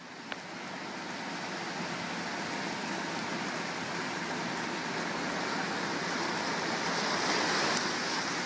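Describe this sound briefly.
Flooded river's muddy water rushing past in a steady roar.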